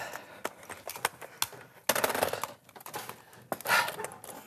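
Scattered clicks and clatter of old computer equipment being handled on a wooden desk: a CRT monitor set down and a keyboard tapped.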